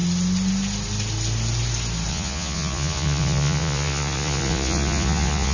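Heavy rain falling steadily on the roof and the wet pavement. Under it, the low engine hum of a truck passing on the wet road, its pitch sliding up and down.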